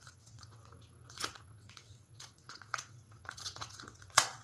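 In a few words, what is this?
plastic wrapper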